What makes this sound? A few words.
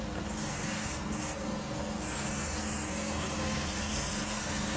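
airbrush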